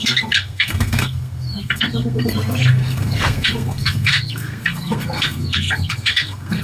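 Small caged birds chirping briefly and fluttering their wings, with short clicks and rustles, over a low steady hum.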